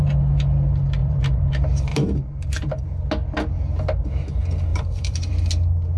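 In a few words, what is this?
hand tools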